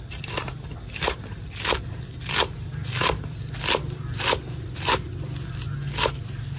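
A large kitchen knife chopping a pile of small-leaved green herbs on a wooden chopping block: a steady run of about ten sharp chops, roughly one every two-thirds of a second, with a slightly longer gap near the end.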